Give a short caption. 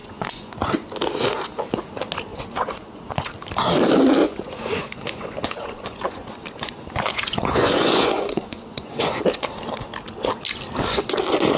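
Close-miked eating sounds of beef bone marrow: wet sucking and slurping of the soft marrow out of bone sections, with chewing and mouth clicks between.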